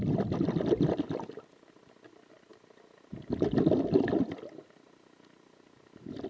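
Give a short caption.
A swimmer's breathing heard through the water at an underwater camera.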